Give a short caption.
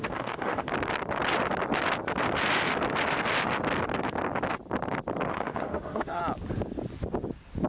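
Wind buffeting the microphone in gusts.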